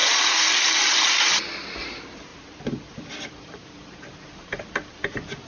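Tap water running steadily into a bathroom sink over hands being washed, cut off suddenly about one and a half seconds in. Then a quiet stretch with several short clicks and squirts from a pump dispenser bottle being pressed into a palm.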